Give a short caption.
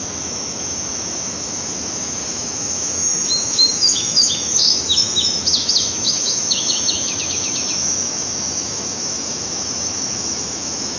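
Steady, high-pitched insect chorus from the creek banks.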